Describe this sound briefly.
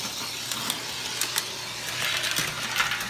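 A steady electrical hum.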